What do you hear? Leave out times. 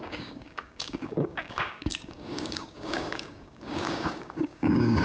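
Close-miked eating: a person biting and chewing food.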